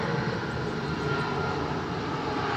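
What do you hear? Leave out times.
Boeing 737-800 airliner on final approach.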